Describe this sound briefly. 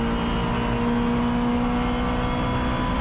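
Hot hatch race car's engine heard from inside the cabin, running hard at high revs.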